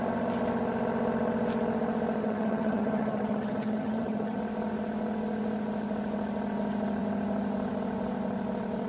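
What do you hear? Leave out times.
ACA P-10 rotating siren winding down after being cut off.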